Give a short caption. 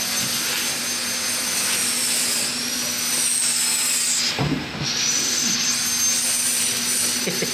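Steady machine whine and hum from running workshop machinery.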